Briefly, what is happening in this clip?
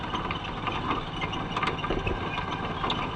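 Motor tricycle's small motorcycle engine running steadily at low speed, heard from inside the passenger sidecar, with scattered rattles and clicks as it rolls over a cobblestone street.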